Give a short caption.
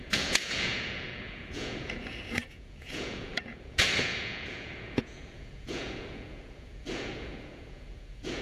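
Glock pistol fired shot after shot, about twenty sharp reports at irregular spacing, some in quick pairs. Each shot rings on in the echo of a concrete-walled indoor range.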